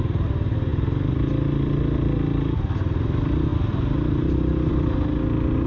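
Dirt bike's engine pulling away and accelerating, its pitch climbing as it speeds up, dropping at a gear change about halfway through, then climbing again.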